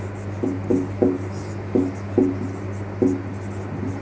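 Marker pen writing on a whiteboard: about six short squeaks at irregular spacing as the letters are stroked out, over a steady low hum.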